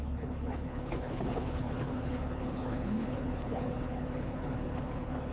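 Car engine idling steadily, a low even hum heard from inside the stopped car with a window open. There is one sharp click about a second in.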